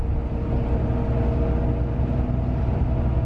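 Inside a running airport limousine coach: a steady low engine and road rumble with a faint steady hum of several tones. A brief moment of street noise with a short hiss comes first.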